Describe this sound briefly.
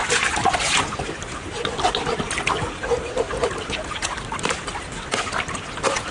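Cleaver chopping through a large fish on a wooden chopping board.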